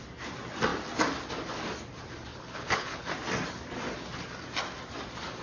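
Bare feet thumping and shuffling on foam floor mats as two karateka move through a footwork drill, with several sharper thuds scattered among the steps.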